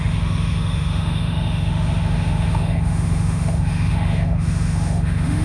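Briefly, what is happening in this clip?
Radio-controlled excavator working: a steady low engine-like hum, with higher wavering tones that rise and fall over it at times.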